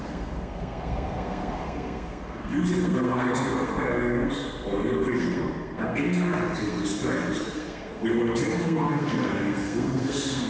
Hull, UK - The Deep ...
The Deep ... Hull ... introduction in the main hall ... open lavalier mics clipped to baseball cap ... all sort of noise ...